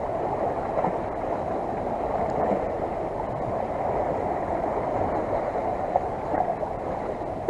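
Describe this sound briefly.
Seawater washing and splashing steadily around concrete wave-break blocks at the foot of a seawall.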